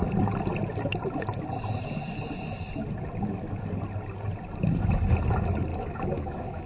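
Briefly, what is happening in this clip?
Underwater scuba breathing.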